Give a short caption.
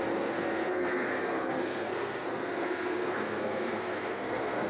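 Bosch BGC05AAA1 bagless vacuum cleaner running steadily, its floor nozzle being pushed over a pile carpet.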